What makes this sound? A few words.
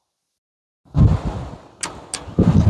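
brake caliper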